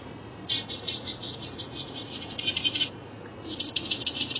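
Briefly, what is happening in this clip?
Serio electric nail drill's thin bit working along toenail cuticles and calluses, making three bursts of rapid high-pitched scratching as it grinds off the buildup, with short pauses between passes.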